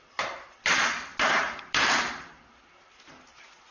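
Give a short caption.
Light hammer taps on the corner of a wooden stretcher-strip frame, driving the joint together until it sits flush.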